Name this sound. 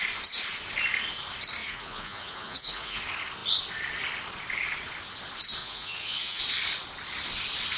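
bird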